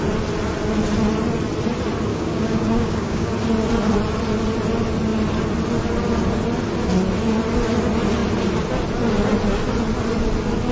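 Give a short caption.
Many honeybees flying in and out at a hive entrance, a steady, dense buzzing hum.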